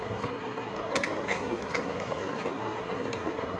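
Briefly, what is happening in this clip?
Steady fan-like hum, with scattered light clicks and knocks as a steel cricket-helmet grille is handled and fitted against the helmet; the sharpest knock comes late on.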